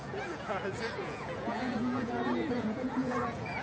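Overlapping chatter of children's voices, with no clear words.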